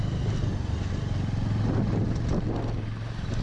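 Motorcycle engine running steadily at road speed, with wind noise on the helmet-mounted microphone. About halfway through, another vehicle's engine briefly rises and falls as it passes close by.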